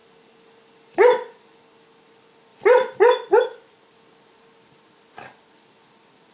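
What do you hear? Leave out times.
Dog barking in its sleep during a bad dream.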